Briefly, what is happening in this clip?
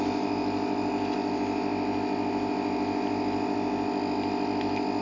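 Steady electrical hum made of several held tones, with a fast, even pulsing.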